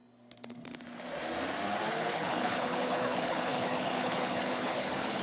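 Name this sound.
blender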